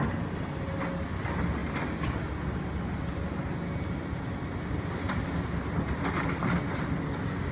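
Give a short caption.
Construction machinery at work: a steady diesel engine rumble.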